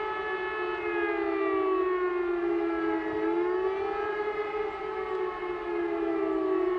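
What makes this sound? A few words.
siren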